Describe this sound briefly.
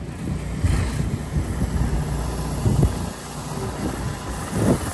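Pressure washing a concrete fuel-station pad: a steady engine hum under the hiss of water spray, growing louder, with a few brief bumps.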